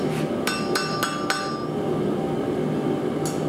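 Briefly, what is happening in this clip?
Hand hammer striking hot, twisted steel bar stock on a steel anvil while the hooked end of a steak flipper is shaped.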